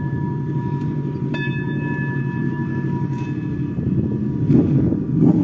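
Brass singing bowl ringing from a strike just before, then struck again about a second in, each time a clear tone of several pitches that slowly fades. Under it a steady low rumble, and the sound cuts out briefly near the end.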